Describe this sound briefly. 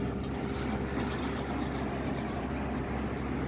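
Farm tractor's engine running steadily as it tows a trailer, heard from close behind.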